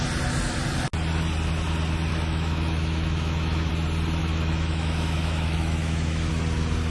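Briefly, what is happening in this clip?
Piper PA-28-160 Cherokee's four-cylinder Lycoming engine and propeller droning steadily in cruise, heard inside the cabin.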